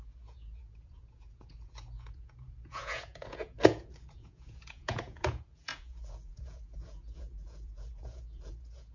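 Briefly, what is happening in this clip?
Plastic stamp pad cases and stamping supplies being handled.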